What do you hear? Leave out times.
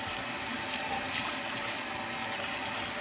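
Kitchen faucet running into the sink while utensils are rinsed under it, a steady splashing hiss.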